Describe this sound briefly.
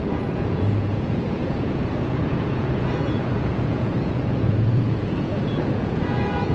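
Busy city street traffic: cars, taxis and buses passing, a continuous rumble of engines and tyres.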